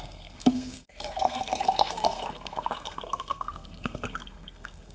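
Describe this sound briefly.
Orange drink poured from a plastic bottle into a glass in two pours, the pitch of the pour rising as the glass fills.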